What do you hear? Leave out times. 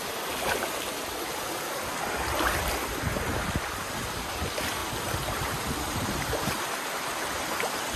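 Shallow mountain stream running over rock slabs: a steady rush of water, with a few faint clicks now and then.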